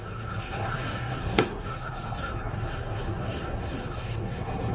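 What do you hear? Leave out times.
Paper towel rubbing around the inside of a STAUB enamelled cast-iron oval cocotte, wiping rice oil over the interior after washing, a steady scratchy rub.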